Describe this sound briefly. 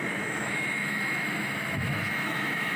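Steady running machinery.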